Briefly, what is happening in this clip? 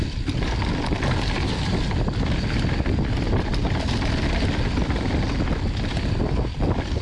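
Mountain bike riding fast down a dirt trail: wind rushing over the helmet camera's microphone with a steady low rumble of tyres on the ground and scattered knocks and rattles.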